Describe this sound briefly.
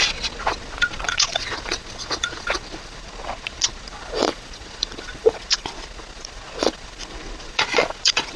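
Close-miked chewing and lip-smacking while eating steamed chicken momos (dumplings) with chutney, with many scattered sharp wet mouth clicks.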